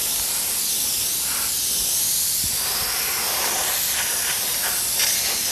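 Iwata airbrush spraying paint: a steady, high hiss of compressed air through the nozzle.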